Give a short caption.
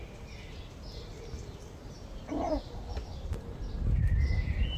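Small wild birds chirping repeatedly, short high notes, some falling in pitch.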